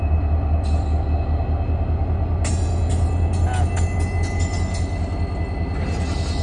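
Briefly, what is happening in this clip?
EMD SD40-2 diesel-electric locomotive passing slowly at close range, its 16-cylinder 645 engine running with a steady low drone.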